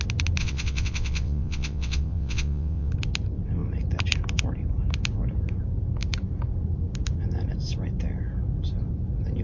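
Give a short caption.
Keypad buttons of a Baofeng UV-5R handheld radio pressed in quick runs of clicks, entering frequencies and menu settings by hand, over a steady low hum.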